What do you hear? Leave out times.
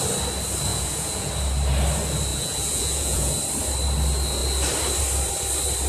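Food extrusion machinery running steadily, driven by electric motors: a continuous low hum with a thin, steady high whine and a hiss on top.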